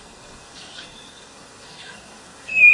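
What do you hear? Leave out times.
White-bellied nothura (codorna-do-nordeste) singing.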